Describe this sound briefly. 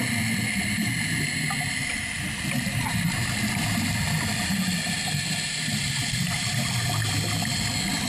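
Underwater sound picked up through a GoPro housing: divers breathing through surface-supplied hookah (third-lung) regulators.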